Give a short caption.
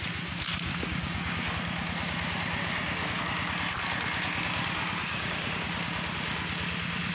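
A small engine idling steadily in the background, a low hum with an even pulse.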